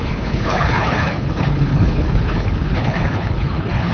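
Shibaura V52 tractor engine running steadily, with a fast, even low pulse.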